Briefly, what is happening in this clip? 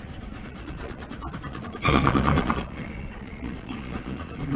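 Paper pages rubbed and slid by hand over a cloth-covered table.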